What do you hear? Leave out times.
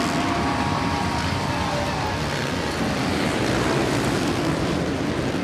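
A pack of supercross motorcycles running together at racing speed, their engines blending into one dense, steady sound with faint rising and falling pitches as riders rev.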